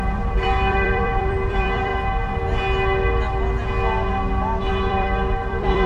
Reuterplatz, Berlin, Deutschland - 6pm churchbells
two churches at Reuterplatz ringing their bells at 6pm. Many churches were invited to ring their bells this day, for climate change to happen.
(Sony PCM D50, Primo EM172)